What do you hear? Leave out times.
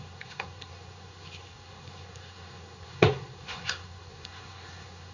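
Hard plastic Lego pieces clicking and knocking as a built model is handled.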